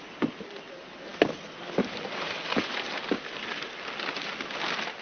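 Footsteps on rough, rocky grassland: a series of irregular footfalls, about one every half second to second, over a steady rustling hiss.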